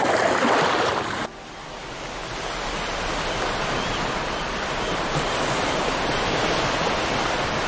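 Small, gentle waves washing over a pebble beach. About a second in, the sound cuts to a quieter, steady wash of surf.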